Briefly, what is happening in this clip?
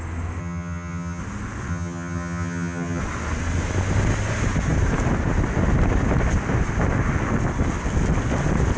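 Wind rushing over an outside-mounted camera microphone on a moving Vauxhall Corsa, mixed with the car's low road and engine rumble.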